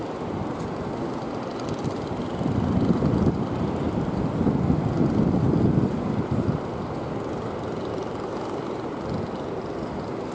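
Rumble of jet airliner engines at taxi power, heard from a distance. It swells for a few seconds about two and a half seconds in, then settles to a steady level.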